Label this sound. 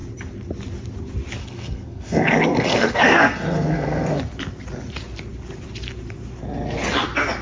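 puppy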